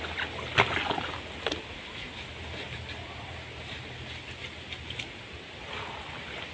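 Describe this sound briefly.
Clothes being hand-washed in a plastic basin of water: wet fabric sloshing, splashing and being rubbed.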